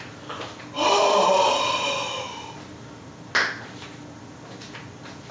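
A person's drawn-out gasp about a second in, followed a couple of seconds later by a single sharp click.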